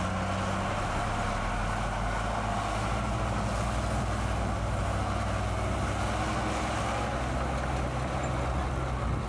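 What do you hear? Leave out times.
Heavy earthmoving machine's diesel engine running steadily under working load, its low drone shifting in pitch several times as the load changes.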